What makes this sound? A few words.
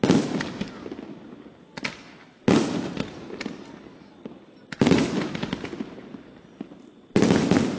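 fireworks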